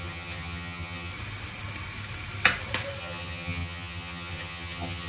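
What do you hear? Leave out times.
Chopped onion, capsicum and carrot sizzling gently in a little oil in a frying pan over a gas flame.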